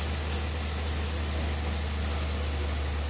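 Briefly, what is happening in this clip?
Large band sawmill's drive running steadily with a loud, low hum while a log is positioned on the carriage, not yet cutting.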